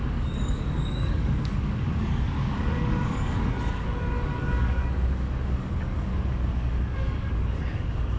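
Busy city street traffic at an intersection: car and bus engines running and passing in a steady rumble, with a few brief horn toots.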